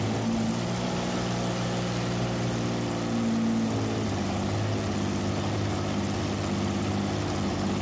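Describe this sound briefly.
A Centurion tank's Rolls-Royce Meteor V12 petrol engine running on a test stand at its first start, without its cooling water connected. It runs steadily.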